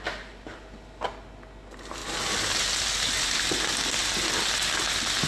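A few faint clicks, then about two seconds in sliced cabbage, button mushrooms and green chillies drop into hot oil in a stainless steel frying pan and a steady sizzle starts at once, with crackling, and keeps on.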